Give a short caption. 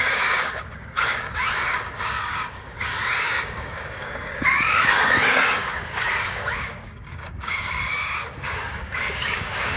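Electric motor and gears of a Carisma M48 Porsche 959 micro RC car whining in bursts, the pitch rising and falling as the throttle is applied and let off. The owner thinks the gear mesh sounds a bit off.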